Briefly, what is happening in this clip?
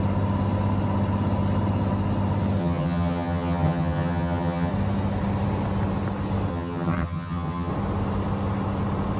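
Cessna 182's piston engine and propeller droning steadily as heard inside the cabin.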